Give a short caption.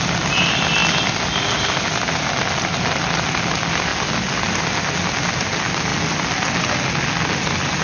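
Steady heavy rain falling on waterlogged ground and puddles, with rainwater runoff pouring into a concrete collection chamber.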